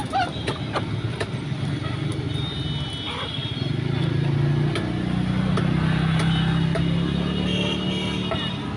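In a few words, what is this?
machete chopping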